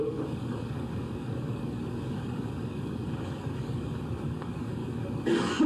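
Steady rushing room noise, such as ventilation or projector fan hum, with a short louder burst of noise near the end.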